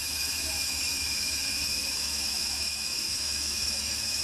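Volitation three-channel coaxial RC toy helicopter in flight: its electric motors and spinning rotors give a steady high-pitched whine.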